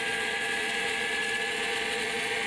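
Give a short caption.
Model 314 vertical gyroscope from a Boeing 737 spinning up after power-on: a whine rising slowly and steadily in pitch as the gyro rotor gains speed, over a steady hum.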